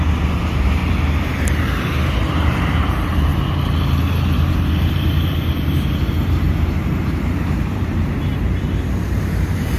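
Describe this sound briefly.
Highway traffic: heavy diesel trucks, cars and motorcycles driving past one after another. A steady low engine drone runs underneath, with swells of road noise as each vehicle goes by.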